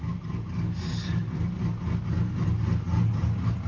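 Pontiac G8's engine idling with a steady low rumble.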